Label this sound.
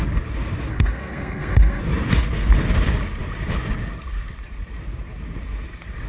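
inflatable boat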